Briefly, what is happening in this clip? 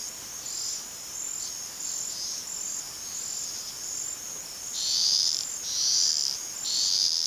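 Insects chirring in a steady, high-pitched pulsing chorus.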